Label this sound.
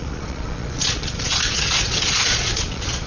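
card pack wrapper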